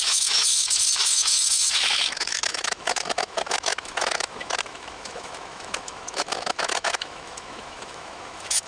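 Metalwork on a steel tube cage: a loud crackling hiss for about the first two seconds, then scattered scrapes and knocks of metal being handled, with crackling again near the end.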